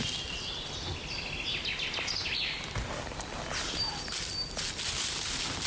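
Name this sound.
leaves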